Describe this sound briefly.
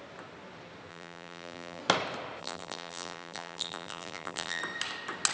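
A table tennis rally.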